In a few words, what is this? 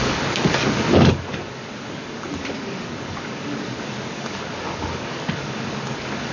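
room noise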